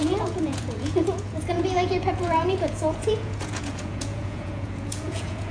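Soft, low child's voice murmuring, with sharp clicks of scissors snipping a small plastic packet open, mostly in the second half, over a steady low hum.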